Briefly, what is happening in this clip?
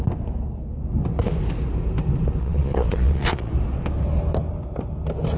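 A phone being handled and moved about inside a car: scattered knocks, clicks and rubbing over a low, steady cabin rumble.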